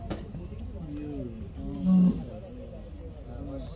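Men's voices talking in the background, with one loud, short held vocal call about two seconds in. Two sharp knocks near the start.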